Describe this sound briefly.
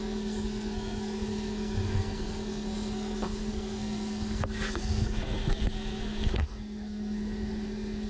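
A vehicle's engine running with a steady hum.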